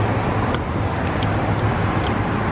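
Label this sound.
traffic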